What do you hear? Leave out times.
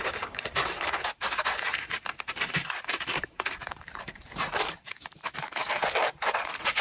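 Cocker spaniel puppy crunching dry kibble, with kibble clicking on the plate.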